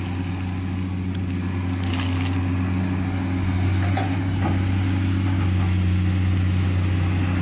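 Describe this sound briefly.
Komatsu PC210LC hydraulic excavator's diesel engine running steadily under working load while it digs and swings, its note bending up and down as the hydraulics take the load.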